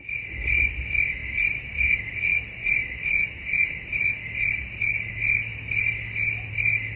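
Crickets chirping in an even rhythm, about two to three chirps a second, over a steady low hum.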